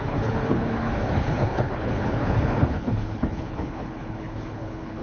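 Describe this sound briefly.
Inside a Konstal 105N tram in motion: steady rumble and rattle of the car running over the rails.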